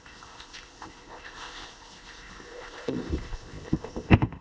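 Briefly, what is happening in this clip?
Kayak paddling: paddle strokes in the water with scattered knocks and drips.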